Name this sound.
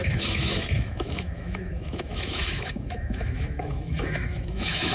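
rubbing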